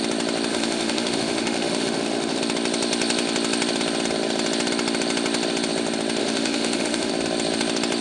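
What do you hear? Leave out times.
Two-stroke chainsaw engine running steadily at one constant speed, not revving or cutting.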